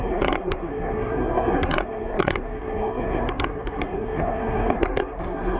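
Road bike rolling along an asphalt path: a steady rush of wind on the handlebar-mounted camera's microphone and tyre rumble, with irregular sharp clicks and rattles as the bike goes over bumps.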